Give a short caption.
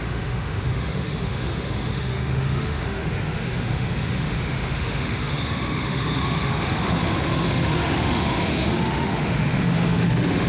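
An aircraft on landing approach.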